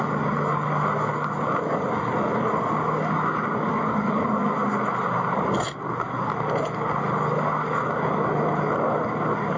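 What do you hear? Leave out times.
Metal wheels of an O gauge model wagon and its propelling Ixion Hudswell Clarke locomotive rolling along the track, a steady running rumble.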